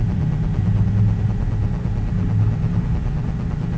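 A steady low hum, with no other sound over it.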